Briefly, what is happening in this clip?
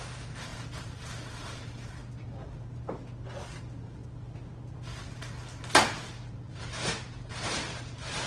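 Handling noises.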